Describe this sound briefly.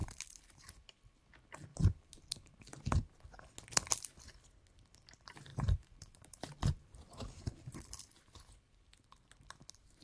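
Hands squishing, poking and stretching a pumpkin-themed slime mixed with Fimo slices and crunchy toppings, giving irregular crackling, popping and crunching sounds.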